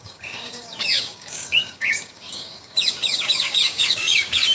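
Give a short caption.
Birds chirping.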